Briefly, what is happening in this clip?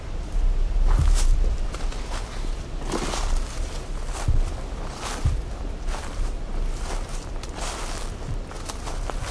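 Footsteps through dead leaves, sticks and brush on a forest floor, rustling and crunching in uneven strides, in two spells with a quieter lull in between.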